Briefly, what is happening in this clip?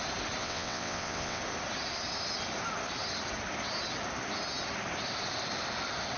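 Outdoor ambience.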